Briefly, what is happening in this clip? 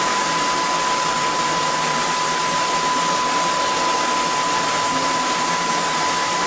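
Canister vacuum cleaner running steadily: a rush of air with a high motor whine that holds one pitch.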